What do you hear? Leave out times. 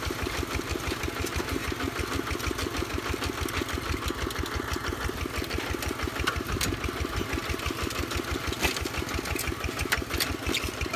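Single-cylinder engine of a two-wheel walking tractor running steadily with a fast, even chugging pulse as it pulls a disc plough through dry field soil.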